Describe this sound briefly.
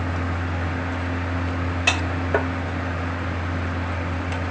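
Chicken pieces being mixed by hand in a stainless-steel bowl of marinade.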